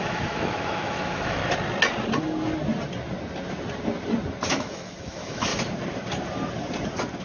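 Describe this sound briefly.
Uzu UZ-PL59 automatic placket-setting machine working between pieces: a string of sharp pneumatic clacks and short air hisses as its clamps and folding plates move, over a steady mechanical hum.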